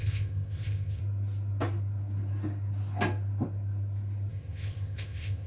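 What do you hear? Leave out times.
A steady low hum with a few light knocks and clicks, spread out, from things being handled on a kitchen counter.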